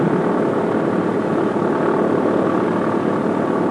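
The radial engines of a Boeing B-17 running steadily at low taxiing power as the bomber rolls along the ground.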